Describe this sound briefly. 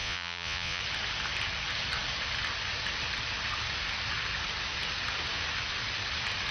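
A waterfall rushing: a loud, steady hiss of falling water.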